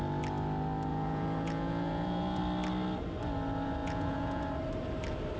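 Motorcycle engine heard from onboard, revs climbing steadily under acceleration, then an upshift about three seconds in drops the revs before it pulls on steadily.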